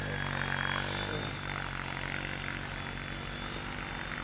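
ATV engine running steadily as it tows a snow tube and pulls away, growing slightly fainter.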